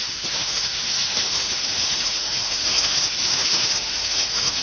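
Steaks and a hamburger patty sizzling steadily in oil on a hot cast iron grill pan over a wood-fired rocket stove, a constant hiss.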